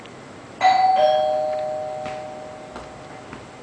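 Doorbell chime ringing 'ding-dong': a higher note about a second in, then a lower note just after, both ringing on and fading over about two seconds.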